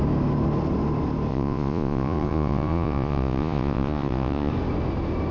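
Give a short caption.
Racing kart heard from on board at speed, its motor pitch rising and falling through the corners over a steady rumble of running and wind noise.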